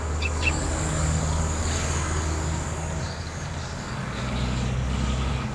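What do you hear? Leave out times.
Sooty-headed bulbuls chirping: a few short high chirps early.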